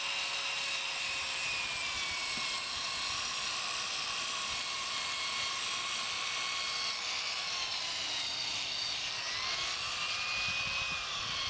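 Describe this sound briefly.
Right-angle power tool spinning an 800-grit sanding disc against a plastic headlight lens: a steady motor whine whose pitch sags and recovers as the load on the disc changes.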